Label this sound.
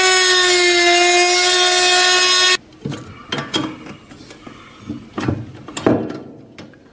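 rotary tool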